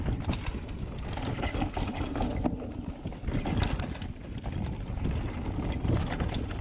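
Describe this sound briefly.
Wind buffeting the camera microphone over the rumble of a downhill mountain bike's tyres on a dirt trail.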